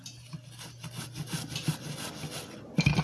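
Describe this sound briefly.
Wooden rolling pin rolling back and forth over bread dough on a floured cloth, an irregular soft rubbing, with a few knocks as it is pressed down or shifted.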